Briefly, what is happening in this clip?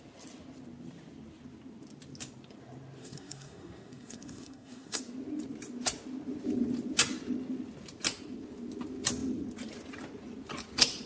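Crystal clear slime being patted, poked and pulled by fingers.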